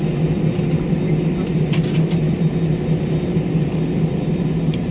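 Cabin noise of a jet airliner taxiing after landing: a steady engine and airframe rumble with a constant low hum.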